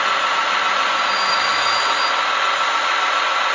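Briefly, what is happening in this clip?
Kaluga diesel shunting locomotive sound: the engine running steadily.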